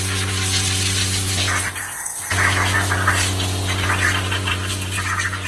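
Electric pressure washer running, its motor humming steadily while the wand sprays water with a loud hiss onto black plastic TV casing. The motor and spray cut out for about half a second, a little over one and a half seconds in, as the trigger is let go, then start again.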